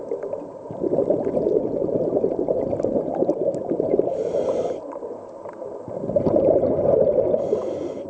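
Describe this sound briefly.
Scuba diver breathing through a regulator underwater.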